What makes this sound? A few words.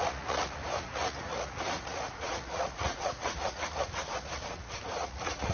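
hand saw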